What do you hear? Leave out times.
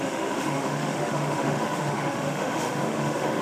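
South Bend engine lathe with a 575-volt motor running steadily under power cross feed: a constant mechanical hum from the motor and gearing with a faint regular pulsing.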